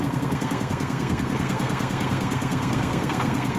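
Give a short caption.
A Toyama TDWE30RE-HD 30 hp diesel engine running under load as the farm cart it powers drives along, a steady rapid clatter of firing pulses heard close up from the driver's seat.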